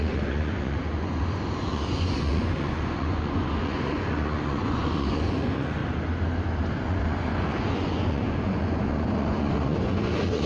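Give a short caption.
Road traffic passing on a busy street.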